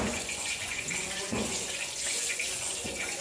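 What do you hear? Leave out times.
Marinated chicken pieces sizzling in shallow oil on a large flat griddle.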